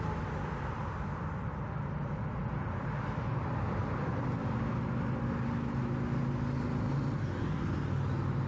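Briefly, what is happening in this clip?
Steady road traffic, with several vehicles passing one after another.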